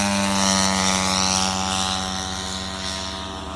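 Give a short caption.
Engine of a radio-controlled Seagull Ju 87 Stuka model running in flight, its pitch rising and falling as the plane passes overhead.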